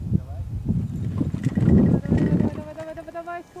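Running footsteps thudding on a grassy slope during a hang glider's launch run. About three seconds in, a person lets out a long held whoop as the glider lifts off.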